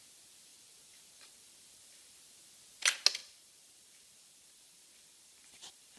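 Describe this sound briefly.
Sharp clicks.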